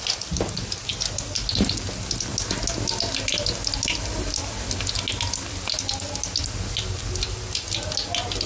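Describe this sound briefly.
Fish patties shallow-frying in hot oil in a wok.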